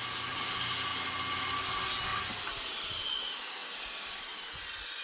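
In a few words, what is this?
power saw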